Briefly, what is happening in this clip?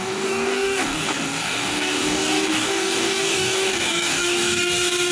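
Two high-power blenders, a Vitamix Turboblend VS and an Omega BL630, running together on high with a thick load of coconut pulp and meat.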